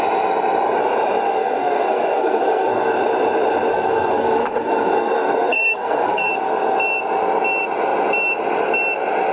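Tamiya MFC-03 sound unit in an RC Scania R620 truck playing a steady simulated diesel engine sound. About five and a half seconds in, its reversing warning beeper starts, a short high beep about one and a half times a second, as the truck backs up.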